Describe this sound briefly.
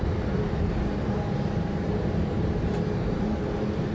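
Airbus A380 with four Rolls-Royce Trent 900 jet engines on final approach with gear down, a steady jet rumble with a faint constant whine from the approaching airliner.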